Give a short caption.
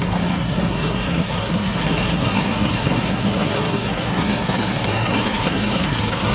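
1835 cc air-cooled Volkswagen flat-four with a blow-through turbo, running steadily at idle while it is being tuned.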